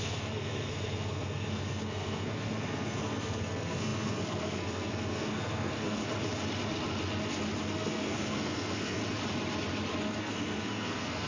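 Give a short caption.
A freight train rolling past, its wheels clattering over the rail joints.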